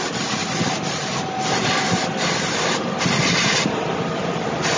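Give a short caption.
Compressed-air gravity-feed spray gun hissing in repeated bursts as the trigger is pulled and released, spraying paint onto small motorcycle parts.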